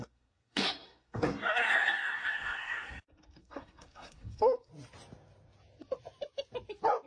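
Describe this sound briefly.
A dog barking and yipping in short, scattered bursts.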